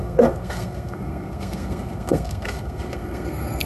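A cane banneton basket, held upside down, tapped to knock out excess flour: two quick knocks close together at the start and a lighter one a little past two seconds in.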